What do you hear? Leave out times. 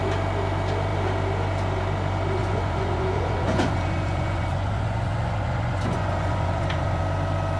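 Tractor engine running steadily while driving the hydraulics of a scissor-lift side-tipping trailer as it raises its box, with a steady whine over the engine hum.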